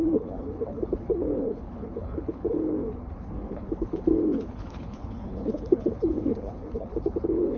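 Rock pigeons cooing: a string of low, rolling coos repeated one after another.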